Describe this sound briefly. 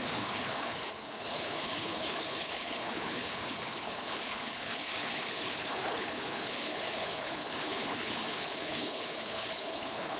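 Pressure washer gun with a swivel nozzle spraying water into a car's wheel arch: a steady, loud hiss of spray striking the arch.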